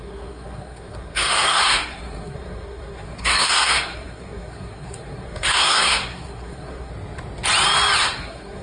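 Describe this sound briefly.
Cordless drill-driver backing out 1/4-20 intake bolts.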